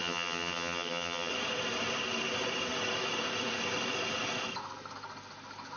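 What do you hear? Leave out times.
A mill-drill's spindle drives an 8.5 mm tapping drill into a metal block for an M10 thread, running with a steady high whine while it cuts.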